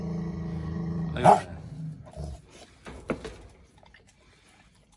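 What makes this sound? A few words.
dog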